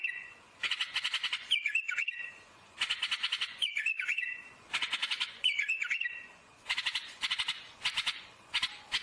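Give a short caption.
White-eared bulbul singing.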